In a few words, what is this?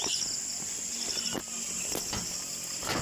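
footsteps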